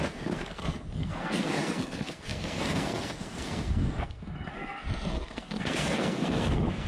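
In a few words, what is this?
wind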